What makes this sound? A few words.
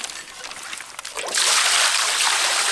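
pouring water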